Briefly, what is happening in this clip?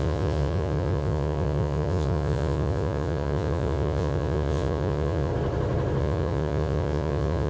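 NEFAZ 5299 city bus's engine running steadily, a low drone heard from inside the passenger cabin, with a few light clicks and rattles.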